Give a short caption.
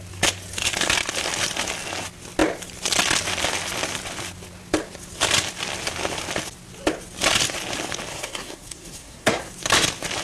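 Hands crushing and crumbling blocks of dyed reformed gym chalk in a run of irregular dry crunches and crackles.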